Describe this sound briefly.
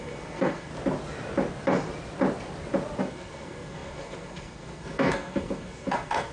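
A run of sharp, irregular clicks and light knocks from hands and a screwdriver working at the plastic housing and screw holes of a 24-inch flat-screen TV, about a dozen in all.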